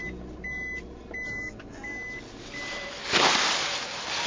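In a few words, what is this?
reversing beeper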